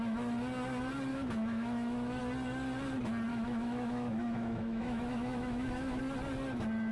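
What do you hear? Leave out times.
Renault Clio R3 Max rally car's 2.0-litre four-cylinder engine, heard from inside the cabin, pulling under load.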